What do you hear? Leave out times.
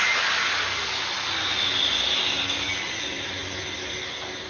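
Handheld electric grinder cleaning the weld beads off the corners of a uPVC window frame: a rasping grind over a steady motor whine.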